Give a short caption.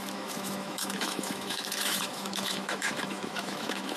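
Unboxing packaging being handled: cardboard, tissue paper and a plastic bag crinkling and rustling, with small clicks and taps.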